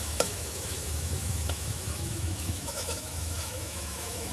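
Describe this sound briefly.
Onion, tomato and ginger-garlic masala sizzling as it fries in oil in an aluminium kadai, stirred with a steel ladle that scrapes the pan and knocks against it with a sharp click now and then.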